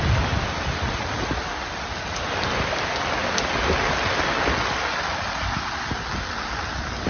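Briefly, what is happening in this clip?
Heavy rain falling on pavement, with water pouring from a downspout and running across a flooded sidewalk and street, a steady hiss of rain and running water.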